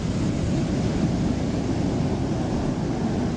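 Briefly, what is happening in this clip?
Sea surf washing onto a beach, a steady rushing noise that slowly fades out.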